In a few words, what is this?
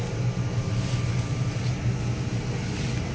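rumble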